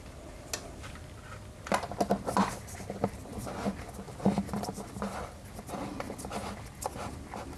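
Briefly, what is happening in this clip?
Small clicks, taps and scrapes of an Allen key turning and seating the side-panel screws on a motorcycle.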